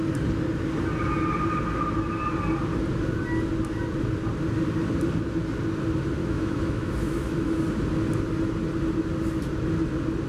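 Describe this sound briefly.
Metrolink commuter train running at speed, heard from inside a passenger coach: a steady rumble of wheels on track with a steady hum.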